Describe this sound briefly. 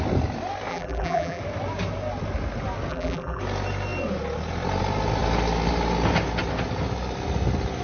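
Backhoe loader's diesel engine running and working, its revs stepping up and down as the front bucket pushes and spreads gravel on a dirt road, with scattered short knocks.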